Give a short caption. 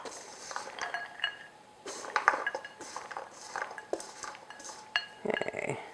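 A spatula scraping and knocking against a stainless steel mixing bowl as frozen berries are pushed out and clatter into a baking dish: a run of irregular clinks and scrapes.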